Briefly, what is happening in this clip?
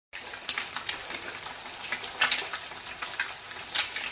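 Eggs frying in oil in a nonstick frying pan over a gas burner, crackling and spitting with irregular pops.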